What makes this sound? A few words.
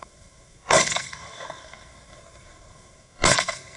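shotgun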